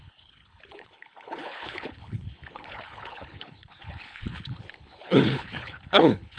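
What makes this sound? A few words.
footsteps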